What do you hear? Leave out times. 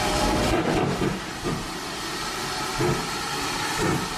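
GWR 5600 class 0-6-2T tank locomotive No. 6695 hissing steam while it stands.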